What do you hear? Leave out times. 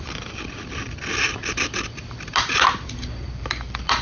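Knife blade pulled through the slots of a Smith's Edge Pro pull-through sharpener in short, irregular scraping strokes.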